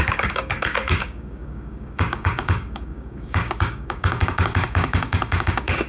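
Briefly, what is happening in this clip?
Typing on a computer keyboard.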